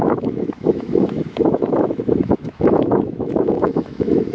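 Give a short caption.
Wind buffeting the microphone in uneven gusts, a low noise that rises and falls in level.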